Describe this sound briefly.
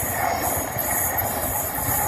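Great Western Railway Intercity Express Train running away along the line: a steady rumble and rush of wheel and track noise, with no sharp clicks.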